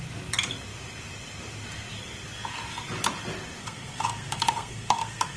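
Cumin seeds spluttering in hot oil in an aluminium pot: scattered sharp pops and crackles, coming thicker in the last two seconds. They are the sign that the oil is hot enough for the tempering.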